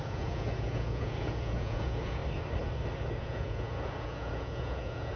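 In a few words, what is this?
train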